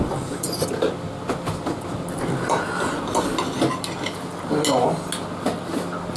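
Knife and fork clinking and scraping against a ceramic plate while cutting into an enchilada: scattered sharp clicks of metal on china.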